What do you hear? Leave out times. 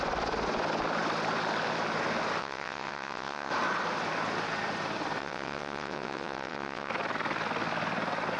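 Mil Mi-24V/35 Hind helicopter hovering and manoeuvring low, the loud, steady beat of its main rotor over the whine of its twin turboshaft engines.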